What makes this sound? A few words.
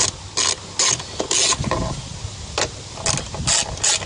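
socket ratchet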